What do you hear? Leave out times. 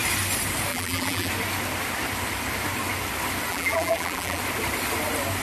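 Heavy rain falling steadily, a continuous even hiss.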